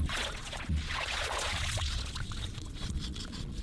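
Landing net scooping a fish out of the water beside the boat: a couple of knocks, then splashing and water running off the net for about a second.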